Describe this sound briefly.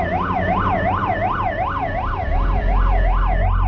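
Police car sirens on a fast warble.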